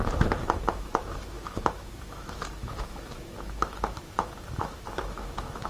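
Clear vinyl bag film and webbing strap being handled, giving light, irregular crinkles and small clicks as a metal snap-button post is worked through a hole in the strap.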